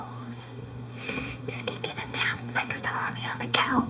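A woman whispering softly, in short breathy phrases.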